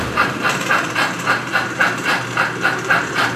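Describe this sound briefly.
Märklin HO-scale model trains.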